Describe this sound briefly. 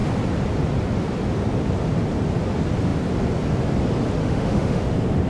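Ocean surf washing onto a shore, a steady wash that swells now and then.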